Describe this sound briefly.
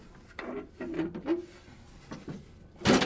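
Hand tools clinking and knocking while a furnace is worked on.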